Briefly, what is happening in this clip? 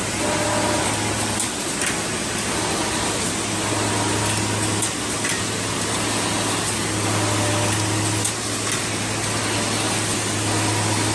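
Paper-sheet collating machine running: steady mechanical clatter and whir with a low hum that drops out and comes back several times, and occasional sharp clicks.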